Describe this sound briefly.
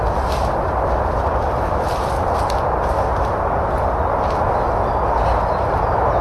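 Footsteps on dry leaf litter, a scattered run of irregular crackling steps over a steady background hiss.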